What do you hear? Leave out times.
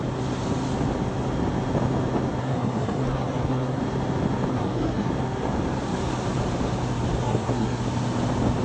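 Motorcycle engine running steadily at cruising speed, mixed with wind rush on the microphone and tyre hiss on a wet road.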